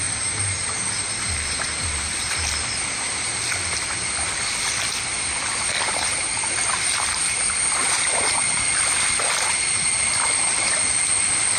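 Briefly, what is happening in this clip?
Brown floodwater from a river in spate rushing and swirling through flooded ground: a steady watery rush with scattered small splashes, over a steady high-pitched whine.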